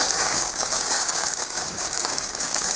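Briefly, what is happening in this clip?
Clear plastic packaging bag crinkling and crackling steadily as hands work at it, trying to open the sealed wrap.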